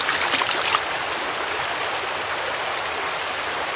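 Running stream water, with splashing droplets in the first second giving way to an even rush of flowing water.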